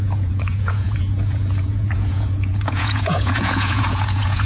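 Fish and water tipped out of a container into shallow water, splashing and sloshing heavily from about three seconds in until near the end. Before that there are only light scattered drips and small splashes.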